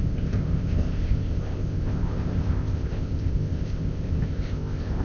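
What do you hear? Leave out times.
Steady low rumble of a busy metro passage as a crowd walks through, with faint voices and scattered footsteps.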